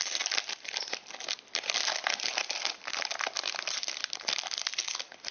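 Foil booster-pack wrapper of a Pokémon trading card pack being torn open and crumpled by hand: a dense, irregular crinkling and crackling with a couple of brief pauses.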